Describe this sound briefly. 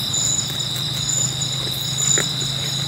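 Insects chirping at dusk.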